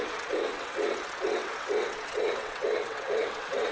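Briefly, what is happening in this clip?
Lionel O-gauge toy train set running on its track.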